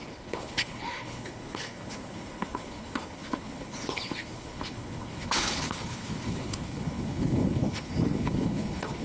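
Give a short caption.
Tennis ball being hit by a racket and bouncing on a hard court.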